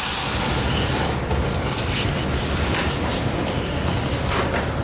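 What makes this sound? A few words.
coffee sipping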